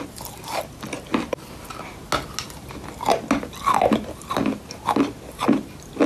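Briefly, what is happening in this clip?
A mouthful of dry white clay being chewed close to the microphone.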